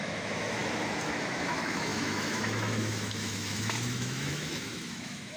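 Pickup truck engine revving under load as it drives away over a rough dirt track, its pitch rising from about halfway through, over a steady rushing noise.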